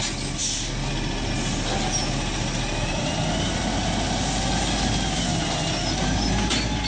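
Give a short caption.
Peterbilt 320 garbage truck with an Amrep Octo automated side-loader at work: the engine revs up and down repeatedly to drive the hydraulic arm as it grabs, lifts and tips recycling carts into the hopper, with several sharp air-brake hisses as the truck stops and pulls forward between carts.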